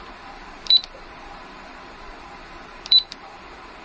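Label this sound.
autopilot keypad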